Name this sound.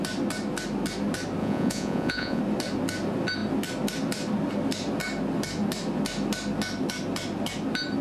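hammer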